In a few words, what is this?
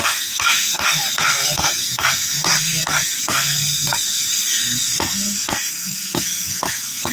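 machete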